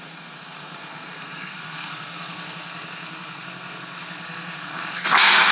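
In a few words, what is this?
engine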